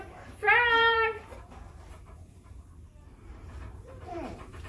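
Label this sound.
child voice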